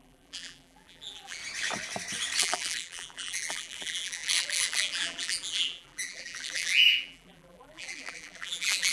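Baby green-cheeked conure, a cinnamon female, giving harsh, raspy squawks in two long bouts, each ending with a short rising note.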